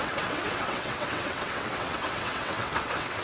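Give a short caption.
Steady, dense hiss like heavy rain.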